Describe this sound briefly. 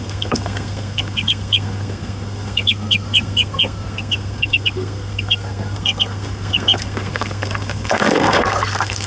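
Muscovy ducklings peeping, short high peeps in quick runs throughout. A few louder splashes and knocks break in.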